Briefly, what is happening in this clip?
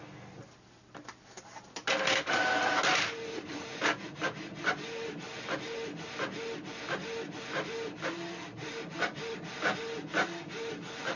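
Canon PIXMA MG2524 inkjet printer printing a page.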